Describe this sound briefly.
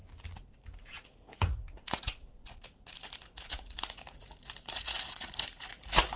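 Cellophane wrappers on trading-card packs being torn open and crinkled by hand: on-and-off rustling and tearing with scattered small clicks and knocks.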